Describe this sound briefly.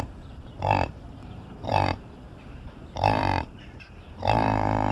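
Yak calling.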